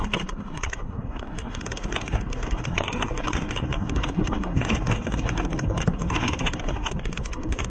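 A small open off-road vehicle driving over rough ground: a steady low rumble with constant irregular rattling and knocking as it jolts along, and wind buffeting the microphone.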